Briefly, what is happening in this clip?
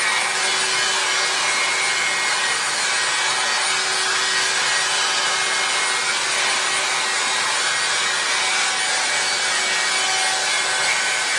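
Helen of Troy hot-air styling brush running, its fan blowing with a steady hiss and a faint constant hum while it is worked through a beard.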